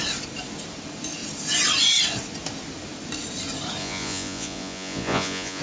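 Aogami carbon-steel knife blade sliding in light strokes across a wet Kitayama 8000 finishing whetstone: faint scraping, clearest in one hissy stroke about one and a half seconds in. These are the finishing strokes with the pressure eased off.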